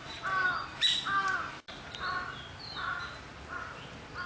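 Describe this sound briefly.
A crow cawing over and over, about eight caws in a row, the first three loudest and the rest fading.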